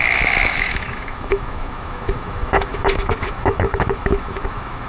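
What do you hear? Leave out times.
Corded electric fillet knife running as it cuts into a large fish, its whirr coming in two stretches, with a quick run of sharp clicks between them.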